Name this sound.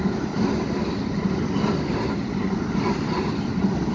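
freight train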